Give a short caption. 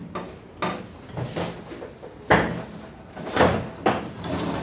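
Hands working on a Thermaltake Versa N21 PC case and its parts: scattered clicks, knocks and rattles of metal and plastic at an uneven pace.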